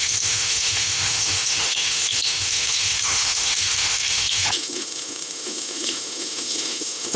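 Chopped onions frying in hot oil in a kadai: a steady sizzling hiss with many small scattered crackles and pops.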